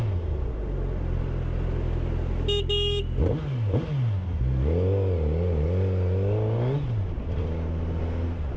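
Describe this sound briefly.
Suzuki Hayabusa's inline-four engine under way, its pitch rising under throttle and dropping back several times, over steady wind rush.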